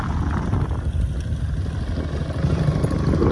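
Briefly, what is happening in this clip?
Wind rushing over a helmet-mounted microphone on a moving motorcycle, with the motorcycle's engine running low and steady beneath it.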